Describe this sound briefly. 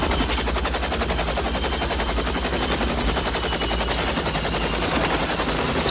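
Sustained, dense automatic gunfire from a war-film battle soundtrack, continuous and loud, over a steady low rumble.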